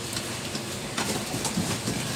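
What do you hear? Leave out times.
Gaming chair parts being handled during assembly.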